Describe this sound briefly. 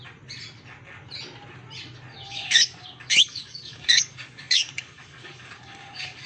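A flock of African lovebirds chirping and squawking: many short, sharp, high-pitched calls at irregular intervals, some loud, with wings flapping now and then. A low steady hum runs underneath.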